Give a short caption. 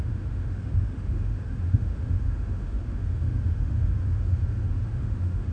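Car cabin noise while driving on a paved road: a steady low rumble of engine and tyres.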